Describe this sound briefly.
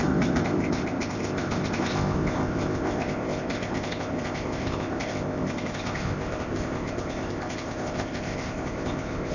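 Walk-behind commercial lawn mower's gasoline engine running steadily.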